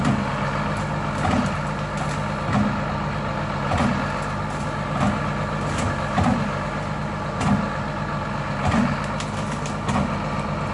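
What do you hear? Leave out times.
John Deere tractor running steadily while brush cutting.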